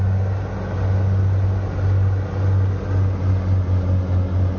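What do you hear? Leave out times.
Komatsu D58P crawler bulldozer's diesel engine working as it pushes soil, with a pulsing throb.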